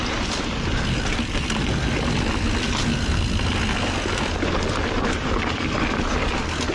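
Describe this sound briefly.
Norco Sight A2 full-suspension mountain bike being ridden on dirt singletrack, picked up by a GoPro's microphone.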